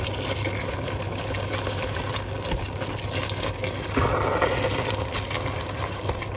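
Spinach and minced beef simmering in a pot, a steady quiet bubbling and hiss with scattered faint clicks as a wooden spatula stirs the greens; the dish is nearly cooked.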